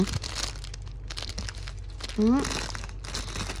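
Thin clear plastic bag crinkling as a banana-shaped squishy toy is turned over in the hand inside it.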